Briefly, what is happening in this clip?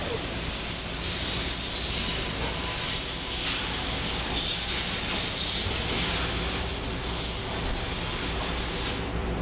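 Machine-shop noise from running machinery: a steady hiss over a low hum.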